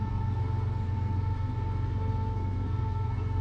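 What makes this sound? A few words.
train horn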